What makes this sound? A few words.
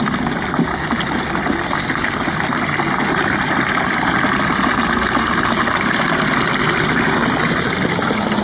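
stream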